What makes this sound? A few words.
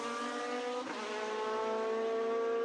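race car engine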